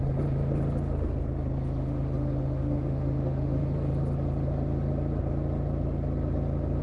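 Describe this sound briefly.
Honda Transalp XL750's 755 cc parallel-twin engine running at a steady cruise on a gravel road.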